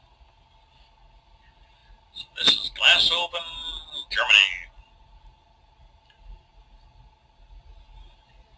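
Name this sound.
speech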